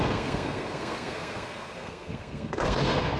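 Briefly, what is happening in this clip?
Aerial firework shells bursting in a dense barrage.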